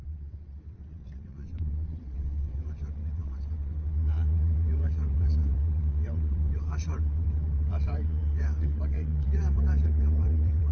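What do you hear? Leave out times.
Road and engine noise of a moving car heard from inside the cabin.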